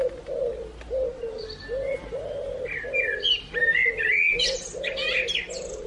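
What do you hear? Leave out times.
Birdsong.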